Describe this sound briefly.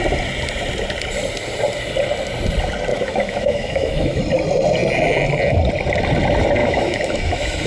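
Air bubbling and gurgling underwater as it vents from hose-fed sea-walking helmets, recorded by a camera underwater. The bubbling comes in irregular surges.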